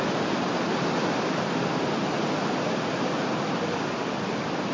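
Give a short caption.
Ocean surf breaking over and around rocks: a steady rush of waves.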